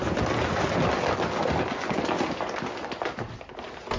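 Close-up rustling and crinkling of a bag being handled: a dense run of small crackles that eases off toward the end.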